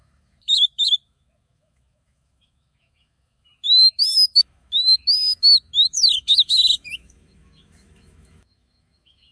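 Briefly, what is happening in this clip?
Oriental magpie-robin singing.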